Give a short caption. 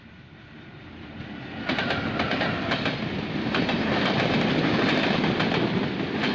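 Passenger train passing close by.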